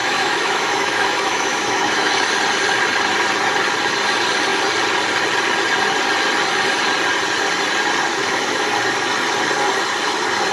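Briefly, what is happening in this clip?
Handheld butane canister torch burning steadily, its flame blasting into a clay crucible with a constant, even hiss.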